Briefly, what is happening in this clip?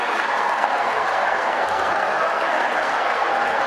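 Theatre audience applauding steadily and at length, with some voices mixed into the clapping.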